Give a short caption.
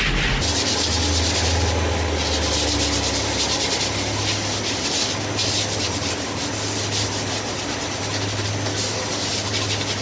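Self-tanning mitt rubbed quickly back and forth over the bare skin of a leg: a run of quick, even rubbing strokes.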